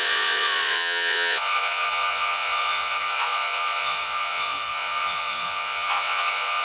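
Power saws cutting oak boards. First a band saw blade runs through the wood, then an abrupt change about two seconds in to a steady machine whine with thin high tones.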